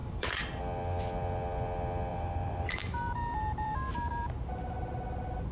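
A telephone handset is picked up with a click, and a steady dial tone sounds for about two seconds. Then a quick run of touch-tone key beeps dials a number, followed by a steady ringing tone on the line. All of it is faint.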